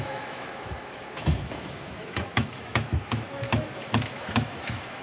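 A quick run of sharp wooden clacks and knocks, about ten in four seconds, from hockey sticks and puck striking on the ice and boards, over the steady hum of the rink.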